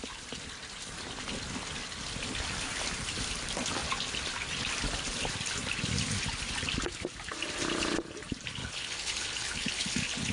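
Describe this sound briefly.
Spring water trickling from a small spout into a puddle below, a steady splashing with a few sharp clicks.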